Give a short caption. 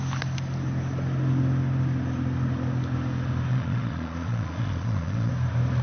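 A steady low engine-like hum, as from a motor vehicle running nearby.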